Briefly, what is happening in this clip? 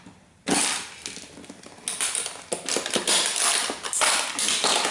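Red model Bugatti toy car being crushed under the soles of Dr. Martens Jadon platform boots: a dense run of crackling, snapping and creaking of its body and parts as it is stepped on and ground down.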